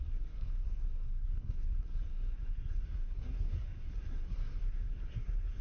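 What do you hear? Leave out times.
A car driving, heard from inside: a loud, steady low rumble of the engine and tyres.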